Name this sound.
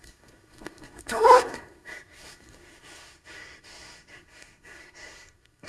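human voice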